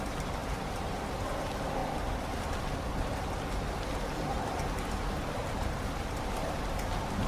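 Steady rain falling, an even hiss with scattered single drops ticking through it and a low rumble underneath.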